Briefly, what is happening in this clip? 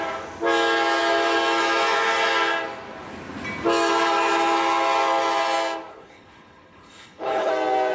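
Diesel freight locomotive's multi-chime air horn sounding a series of long blasts and a couple of short ones for the grade crossings.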